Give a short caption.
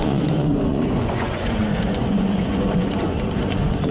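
Steady wind and water noise around a small drifting fishing boat.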